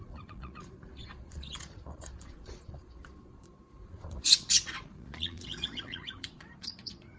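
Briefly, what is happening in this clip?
Caged budgerigars chirping and chattering in bursts of short, sharp, high chirps.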